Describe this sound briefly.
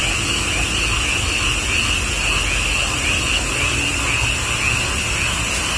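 A steady night chorus of many frogs and toads calling together, a continuous high-pitched din that holds without a break.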